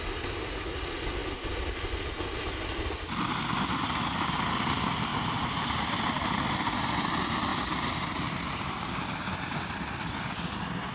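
Homemade kerosene rocket engine firing: a steady, continuous rush of atomized fuel burning as a long flame jet out of the nozzle. The noise turns brighter a few seconds in, where the recording cuts.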